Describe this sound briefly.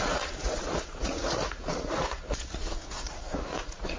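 Crunching bites and chewing of porous 'fluffy' ice.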